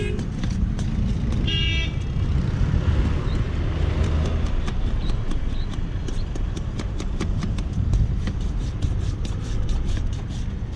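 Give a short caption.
A knife chopping onion on a stainless steel plate: quick, repeated clicks as the blade hits the metal.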